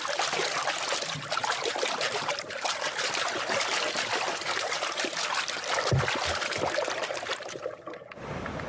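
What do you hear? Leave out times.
Water heard through a submerged camera.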